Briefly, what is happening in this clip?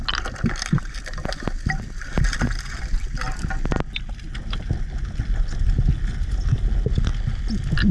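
Water gurgling and sloshing in irregular surges, with scattered short clicks.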